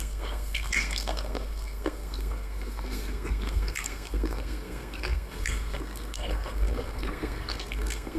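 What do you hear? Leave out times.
Close-miked eating sounds: irregular wet smacks and clicks of chewing and of fingers working fufu and ogbono-okra soup, over a steady low hum.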